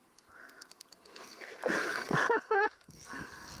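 A man's brief wordless vocal outburst, like a laugh or grunt, about halfway through, between quiet stretches with a few faint ticks and a soft hiss.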